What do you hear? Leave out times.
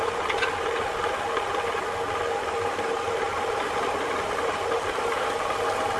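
Wood lathe running with a steady hum while a hand-held tool rasps against the spinning wooden vase blank.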